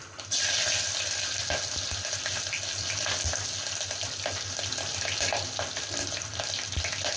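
Green chillies hitting hot mustard oil and tempering spices (fennel, cumin, fenugreek) in a pressure cooker, sizzling with scattered crackles and pops. The sizzle starts suddenly under half a second in, as they go into the oil.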